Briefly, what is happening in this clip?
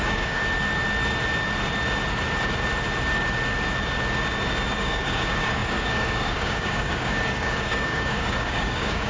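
Steady loud drone of running machinery: an even rushing noise with a constant high whine over it.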